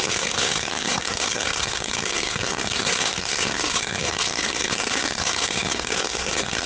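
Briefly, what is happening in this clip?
Ground fountain firework spraying sparks.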